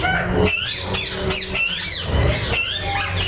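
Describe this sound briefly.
A shedful of caged ringneck-type parakeets (Alexandrines and Indian ringnecks) squawking and screeching: many shrill calls overlapping, each rising and falling in pitch, with a low rumble underneath at times.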